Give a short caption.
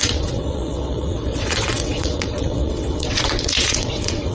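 Plastic squeeze bottle of lemon juice squirting onto raw seasoned ribs in a plastic container, in several short, faint spurts with small plastic handling noises.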